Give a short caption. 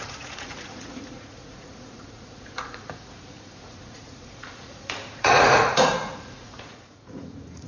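Cooked penne being drained from a metal pot into a plastic colander: quiet handling with a few light clinks.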